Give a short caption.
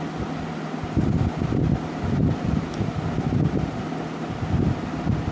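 A steady low hum of room noise, with irregular soft low bumps and rubbing as a colour pencil is worked over a drawing book held by hand.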